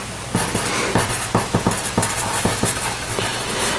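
Pencil writing on paper: a run of faint, quick, irregular scratching strokes as a few words are written out by hand.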